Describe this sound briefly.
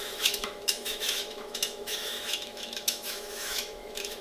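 Y-shaped vegetable peeler scraping the skin off a raw potato in quick, repeated short strokes, over a steady background hum.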